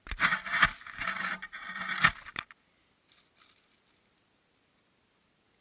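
Close-up rustling and scraping of a plastic bag and wooden pieces being handled, with two sharp knocks, lasting about two and a half seconds before stopping abruptly.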